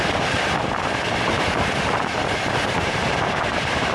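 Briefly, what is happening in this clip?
Freight train of Facs ballast hopper wagons rolling past: a steady rumble of steel wheels on the rails, broken by rapid clacks as the wheels cross the rail joints.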